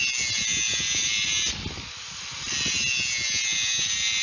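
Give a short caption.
Power grinder grinding a steel blade.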